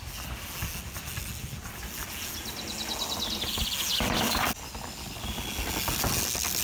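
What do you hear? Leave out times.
Mountain bikes riding past on a dirt trail, their tyres rushing over dirt and roots. This happens several times.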